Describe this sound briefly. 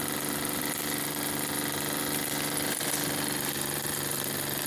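Miniature brass single-cylinder model steam engine running steadily on steam from a small burner-heated boiler.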